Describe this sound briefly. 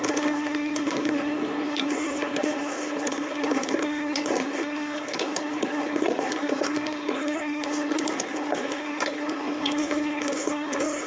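Dumpling dough being shaped by hand and rolled out with a wooden rolling pin on a granite countertop: scattered light taps and clicks of the pin and hands on the stone.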